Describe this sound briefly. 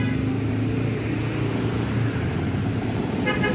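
City road traffic.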